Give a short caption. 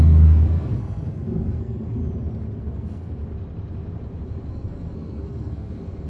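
Caterpillar C13 ACERT diesel engine of a transit bus running, heard from inside the bus, with a ZF automatic transmission.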